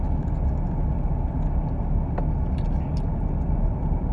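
Steady low rumble of a car cabin with the vehicle running, with a few faint clicks from chewing a corn dog.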